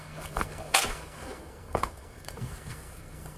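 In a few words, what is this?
power tool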